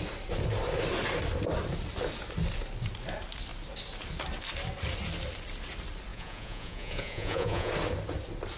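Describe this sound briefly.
Gloved hands adding potting soil to a plant pot and pressing it down: soft, uneven rustling and patting with a few light knocks.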